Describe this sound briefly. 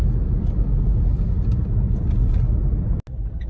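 A car driving, heard from inside the cabin: a steady low rumble of road and engine noise.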